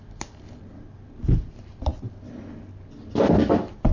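Trading cards and their packaging being handled on a table: a couple of light clicks, soft knocks, then a louder brushing scrape lasting about half a second about three and a half seconds in.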